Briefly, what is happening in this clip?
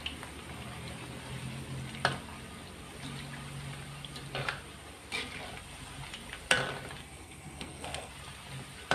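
Batter-coated quail eggs deep-frying in hot oil with a steady sizzle.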